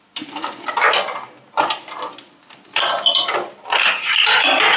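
SATA cables being unplugged from a desktop PC's motherboard: plastic connectors clicking and cables rattling against the metal case, in four short bursts.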